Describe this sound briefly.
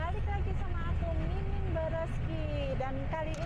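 Engine of an odong-odong, a small open-sided passenger vehicle, running steadily under passengers' voices.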